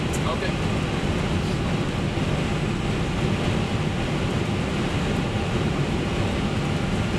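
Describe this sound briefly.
Steady, loud rush of airflow and engine noise in the flight deck of a Lufthansa Cargo MD-11F freighter on final approach.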